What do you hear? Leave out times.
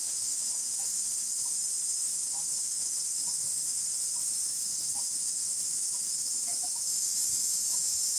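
Steady, high-pitched chorus of insects, an unbroken drone.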